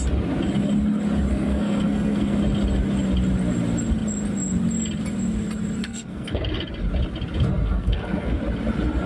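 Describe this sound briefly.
Truck engine running under way, heard from inside the cab on a rough dirt road, with a steady low rumble.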